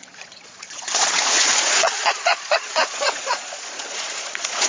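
Cownose rays splashing and thrashing at the water's surface: a rush of rapid, irregular splashes begins about a second in and eases off after a couple of seconds.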